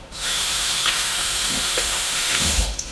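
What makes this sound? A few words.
water tap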